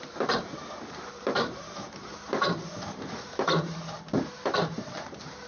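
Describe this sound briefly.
Epson Stylus Photo R1900 inkjet printer, converted for direct-to-garment printing, running a print job.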